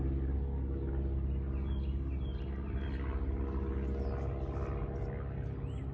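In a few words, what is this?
bird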